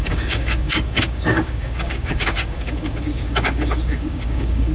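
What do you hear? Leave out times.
Irregular faint clicks and taps of a plastic sunroof sunscreen frame and its rail being handled and pressed into place, with a few sharper knocks among them, over a low steady hum.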